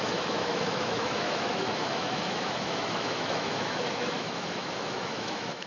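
Water from a burst 100-year-old water main welling up and churning through standing floodwater, a steady rushing burble that drops away and fades near the end.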